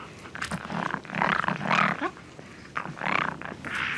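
Foxes snarling at each other over a carcass: a run of about five short, harsh, raspy snarls.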